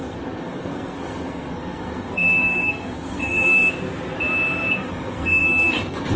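Tram door-closing warning: four high beeps, each about half a second long and about a second apart. Near the end the sliding doors shut with a thud.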